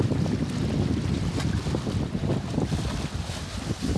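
Wind buffeting a phone's microphone out on the sea: a loud, gusting rumble, with the rush of open water beneath it.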